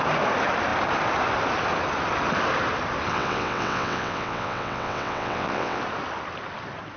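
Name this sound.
surf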